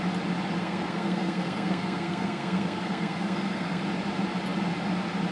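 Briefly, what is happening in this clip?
Spray booth extractor fan running with a steady airy whir and a constant low hum.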